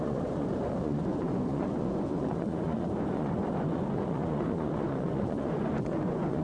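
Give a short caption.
Locomotive heard from on board while running, a steady loud rumbling noise throughout.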